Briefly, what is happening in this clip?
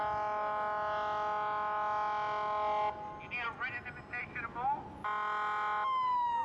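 An FDNY emergency vehicle's siren and air horn.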